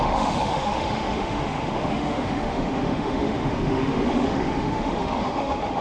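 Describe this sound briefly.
Odakyu electric commuter train running close past on the track.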